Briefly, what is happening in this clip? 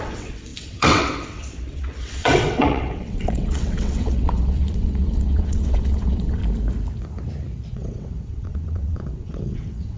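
A wooden spatula stirs and knocks in a frying pan of rice.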